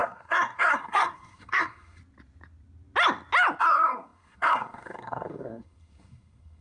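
Small long-haired black puppy yapping at the person in play: a quick run of six high yaps, a pause of over a second, four more, then a short low growling grumble about four and a half seconds in.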